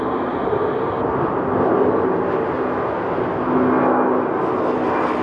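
Twin-engine jet airliner climbing out overhead just after takeoff, its engines at climb power: a loud, steady rush of jet noise with several steady humming tones running through it.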